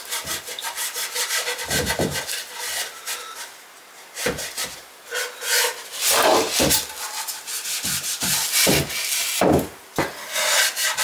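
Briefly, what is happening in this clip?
A rag rubbing powder stain onto the edges of a wooden bracket, in irregular scrubbing strokes with short pauses. A few strokes are louder.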